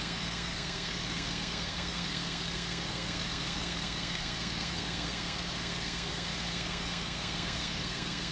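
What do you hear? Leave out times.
P-51 Mustang's V-12 piston engine running steadily at cruise, heard from inside the cockpit as a constant drone under a loud rush of wind noise.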